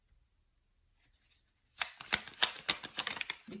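A tarot deck being shuffled by hand: a quick, dense crackle of card edges lasting under two seconds, starting about halfway in after a quiet stretch.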